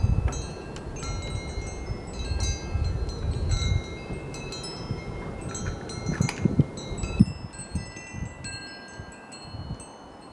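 Wind chimes ringing irregularly, many clear high tones struck at random and left to ring. A low rumble lies under them and drops away about seven seconds in.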